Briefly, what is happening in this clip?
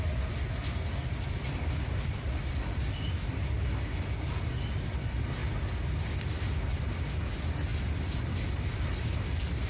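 A goods train of loaded coal wagons rolling past with a steady low rumble of wheels on rails.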